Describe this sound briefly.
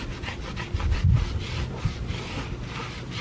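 Microfiber towel rubbing over a black-painted alloy wheel rim, wiping it down with wax and grease remover: a quick run of repeated rubbing strokes, with a few low thumps.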